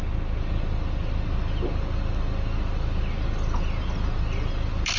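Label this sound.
camera shutter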